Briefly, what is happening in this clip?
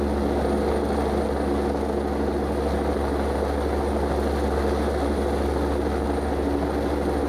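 Air force helicopter flying low overhead on its approach to land. Its rotor and turbine engines give a loud, steady sound with a deep low throb.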